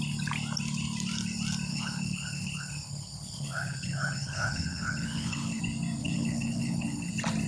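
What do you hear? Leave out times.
Insects chirping in steady pulsed trains.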